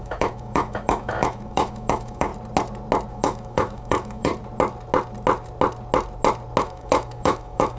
Sound effects > Objects / House appliances
TOYMisc-Blue Snowball Microphone, CU Paddleball, Being Played Nicholas Judy TDC
Someone playing with a paddleball.
Blue-brand, Blue-Snowball, foley, paddleball, play